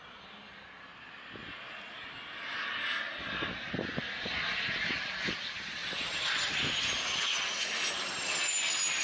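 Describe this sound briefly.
Raytheon Beechjet 400A business jet's twin Pratt & Whitney Canada JT15D turbofans on landing: a high jet whine that falls in pitch as the jet passes close by.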